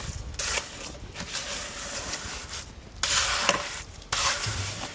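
Flat plastering trowel scraping and smoothing wet cement on a floor, in several separate strokes, the strongest a little past halfway.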